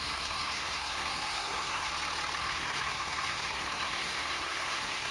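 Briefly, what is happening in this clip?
All-stock 2004 Dodge Ram three-quarter-ton's common-rail Cummins 5.9-litre turbo-diesel inline-six idling steadily through its stock exhaust.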